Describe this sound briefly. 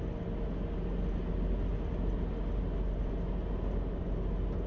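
A DB class 642 Siemens Desiro diesel railcar running at a steady pace, heard from its cab: an even diesel drone with a constant hum over wheel-on-rail rumble.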